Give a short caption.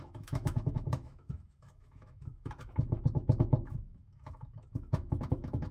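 Plastic filter screen in a dishwasher sump being handled and worked loose by hand: irregular light clicks, taps and scrapes of plastic on plastic and stainless steel.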